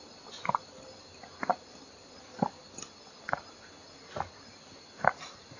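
A person gulping down a drink from a glass mug in steady swallows, about eight gulps at roughly one a second.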